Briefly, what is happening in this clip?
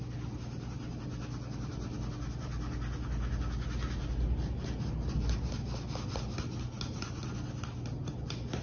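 Icing sugar being sifted through a small metal hand sieve: the sieve is shaken and tapped in quick, scratchy strokes.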